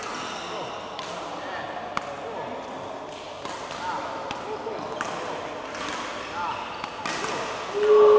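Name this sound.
badminton racket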